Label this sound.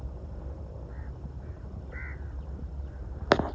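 bird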